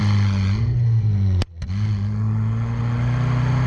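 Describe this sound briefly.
Toyota 4x4 pickup's engine, heard close by the rear wheel, revving up and down as the truck pushes through deep snow.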